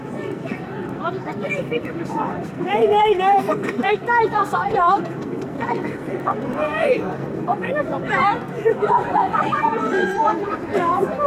Amsterdam, Nederlands - Horses on the central square of Amsterdam
On the central square of Amsterdam, Horses and carriage, tourists shouting and joking.
Amsterdam, Netherlands